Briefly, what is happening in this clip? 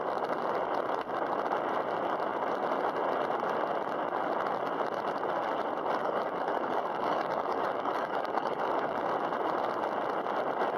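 Steady, unbroken rushing noise of wind and choppy sea water around a kayak on open water.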